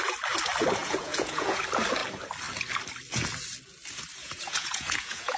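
Wet cast net hauled out of shallow water and dragged over dead leaves: water trickling and splashing off the mesh, with scattered crackles and clicks as the net and fish land on the leaves.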